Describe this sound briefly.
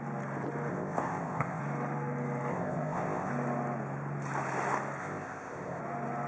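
Watercraft engine running steadily, a drone that holds one pitch, under wind and water noise.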